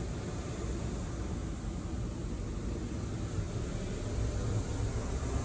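Steady blowing noise inside a pickup's cabin, typical of the climate-control fan running, with a low rumble underneath.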